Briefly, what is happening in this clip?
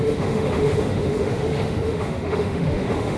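Hokuso 7500 series electric commuter train running past at close range: continuous wheel-on-rail noise with a steady tone humming through it.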